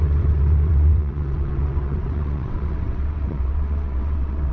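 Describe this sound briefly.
Chevrolet Aveo T300's 1.6-litre four-cylinder petrol engine and tyre noise heard inside the cabin while driving. The steady hum rises and falls gently as the car speeds up and eases off. The front suspension is running with the right anti-roll bar link removed, and there is no knocking from it.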